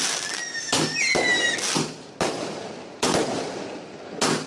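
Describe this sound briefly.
Fireworks and firecrackers going off: a dense, irregular string of sharp bangs throughout.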